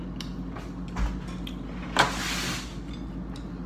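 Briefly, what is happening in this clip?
Close-up eating sounds of corn on the cob and seafood being chewed and smacked, with scattered small clicks.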